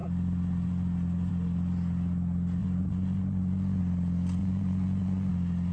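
Car engine idling with a loud, steady low hum that does not change in pitch.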